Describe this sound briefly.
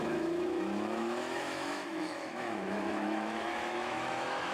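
Air-cooled Porsche 911 flat-six accelerating away.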